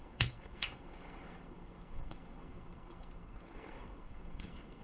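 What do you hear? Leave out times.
Keys on a ring jangling and clicking as an ASSA Twin Pro key is worked in the keyway of a double euro cylinder, with scattered sharp metal clicks and a few dull handling knocks.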